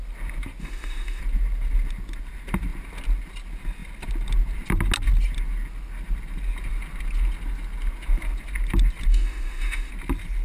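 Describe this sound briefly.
Mountain bike ridden fast downhill, heard through a helmet-mounted camera.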